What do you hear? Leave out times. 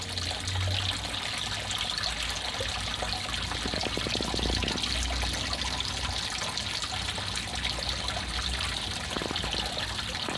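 Thin stream of water pouring from a rock spout into a shallow pond: a steady trickle and splash onto the water surface.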